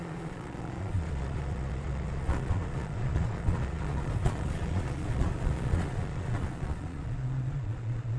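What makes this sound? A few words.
race car engine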